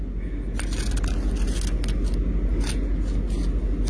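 Handling noise from a handheld phone: a low steady rumble with a hum underneath and about six sharp clicks scattered through.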